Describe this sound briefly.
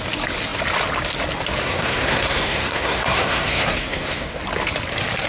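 Shallow pond water sloshing and splashing, with dense water-plant leaves and stems rustling and crackling as people wade and push through them by hand. It is a continuous, uneven noise broken by many small irregular splashes and snaps.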